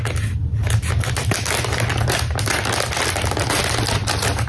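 Scissors snipping through a thin plastic bag, with the plastic crinkling as it is handled; a quick, irregular run of snips and crackles.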